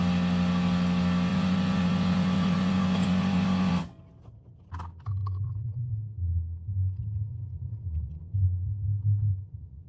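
A steady, loud machine hum with several held tones cuts off suddenly about four seconds in. Then light metallic clicks and scrapes follow as a hub cap is handled and fitted onto a truck wheel hub.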